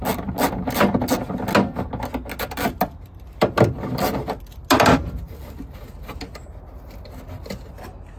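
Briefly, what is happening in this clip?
Hand tool working on metal inside a 1957 Plymouth Sport Suburban's steel tailgate to free the window crank.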